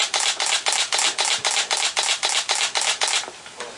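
Camera shutter firing in a rapid continuous burst, about six even clicks a second, stopping shortly before the end.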